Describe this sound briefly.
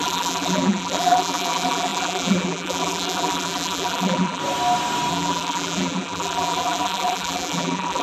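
Audley S2000 wide-format printer with Epson DX5 print heads printing.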